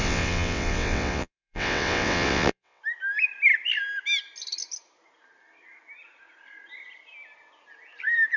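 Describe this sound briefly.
A loud, even rushing noise that swells and fades.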